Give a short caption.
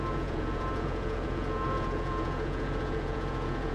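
Kubota LX2610 compact tractor's three-cylinder diesel engine running steadily, with a thin whine coming and going over it.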